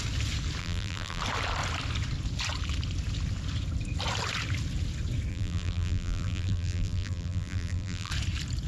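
Shallow water splashing and sloshing as hands pull water hyacinth away and reach into the water, with several brief splashes, over a steady low rumble.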